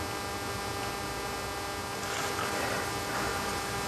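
Steady electrical mains hum with several steady overtones, with a few faint soft handling sounds in the second half.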